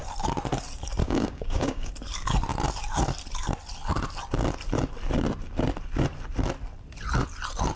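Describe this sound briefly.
Thin ice shells being bitten, crunched and chewed close to a clip-on microphone: a steady run of sharp cracks.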